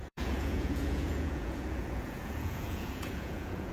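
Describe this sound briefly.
Siemens Combino low-floor tram running past on street track with road traffic.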